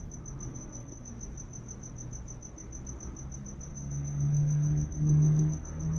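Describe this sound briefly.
A cricket chirping in a steady, fast, high-pitched pulsing trill.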